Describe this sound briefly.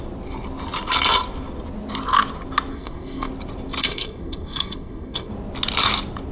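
Irregular clicks and taps from fingers handling a small flag-printed cube, a few of them louder than the rest.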